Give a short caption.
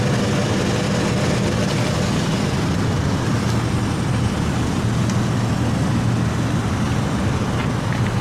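Steady road traffic noise with a low, even hum.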